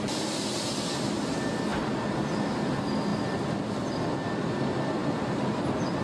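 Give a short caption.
Steady, dense machinery noise of a steel foundry hall, with a faint steady hum running through it.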